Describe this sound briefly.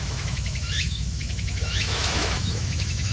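Outdoor ambience: insects chirping in short, repeated high pulses over a low, steady rumble.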